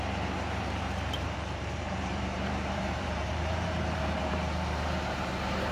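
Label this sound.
tractor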